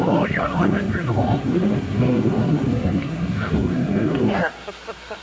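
Strong wind buffeting a camcorder microphone in a loud, low rumble that cuts off abruptly near the end, leaving a few faint knocks.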